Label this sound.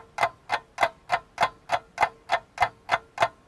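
ticking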